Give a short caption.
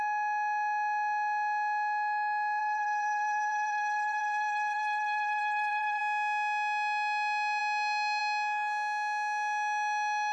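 Loud, steady single-pitched tone with overtones from a loudspeaker driven by a wave generator and amplifier. The tone is being tuned to the glass beaker's resonant frequency to set the beaker vibrating.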